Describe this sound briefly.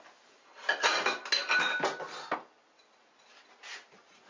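Kitchen clatter of a plate and utensils on the countertop: a plate set down and a stick blender's blending shaft taken off and knocked against the plate to shake off thick mayonnaise. Scattered sharp knocks and rattles.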